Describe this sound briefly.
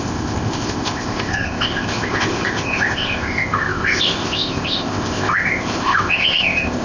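Bird chirping.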